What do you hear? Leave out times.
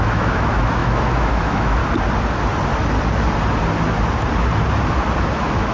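City street traffic noise: a steady hum of passing vehicles with low engine rumble that swells and fades, and a short hiss late on.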